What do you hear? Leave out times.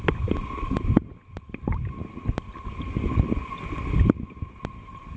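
Water sloshing and gurgling around a camera held underwater while a northern pike is released by hand, with many small knocks against the housing. A steady high whine runs through it, breaking off a couple of times.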